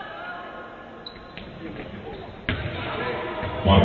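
A basketball striking hard in a large hall: one sharp bang about two and a half seconds in, over faint voices.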